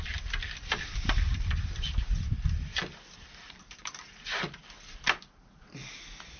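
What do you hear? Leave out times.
A cleaning rod with a soapy-water-soaked sponge pumped up and down a Mauser rifle's bore, its muzzle standing in a bucket of soapy water, drawing water through the barrel to flush out corrosive primer salts.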